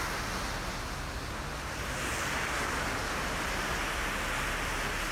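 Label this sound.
ship wake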